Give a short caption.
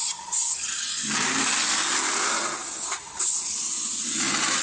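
X-1000 single-roller CNC spinning machine forming a 1.2 mm carbon steel blank into a pot.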